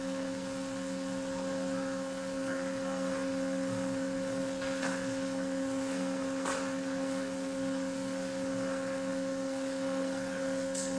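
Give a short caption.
Steady machine hum from the beam-testing rig's equipment, made of several constant tones.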